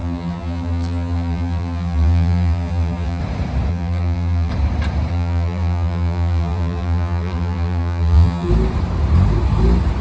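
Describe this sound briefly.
Car engines idling with a low rumble.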